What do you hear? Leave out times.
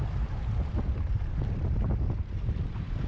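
Wind buffeting the microphone: a loud, uneven low rumble with many short slaps and knocks mixed in.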